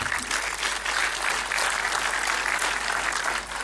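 Audience applauding, thinning out near the end.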